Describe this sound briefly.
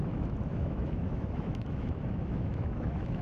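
Heavy wind buffeting the microphone and water rushing and splashing under an inflatable towed tube as it is pulled at speed across the water.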